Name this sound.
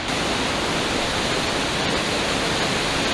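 stream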